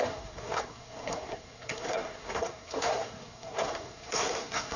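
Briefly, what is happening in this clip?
Sailrite walking-foot sewing machine turned slowly by hand, stitch by stitch, in reverse over a plastic zipper.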